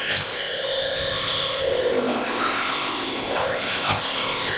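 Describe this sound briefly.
Align T-Rex 700 nitro RC helicopter in flight, its YS .91 glow engine and rotors running hard. The pitch rises and falls over and over as it climbs, dives and passes by.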